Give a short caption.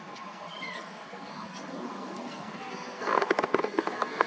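Eurasian coots calling over a steady background hiss.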